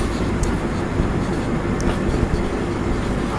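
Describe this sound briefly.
Marker pen writing on a whiteboard: faint scratching strokes over a steady low hum.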